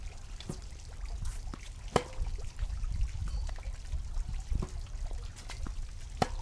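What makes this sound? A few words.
tennis racket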